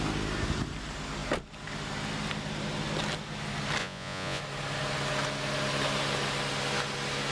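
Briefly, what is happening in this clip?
2002 Acura MDX's V6 engine idling steadily.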